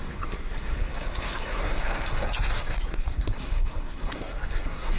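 Wind rumbling on the microphone over water lapping at jetty rocks, with scattered small knocks and clicks of handling and one sharp knock near the end.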